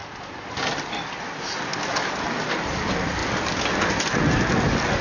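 A bunch of racing bicycles approaching and passing close by: the hiss of their tyres on the tarmac grows steadily louder, with a few scattered sharp clicks.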